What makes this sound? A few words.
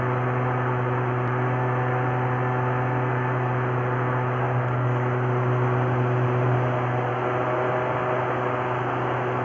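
fan motor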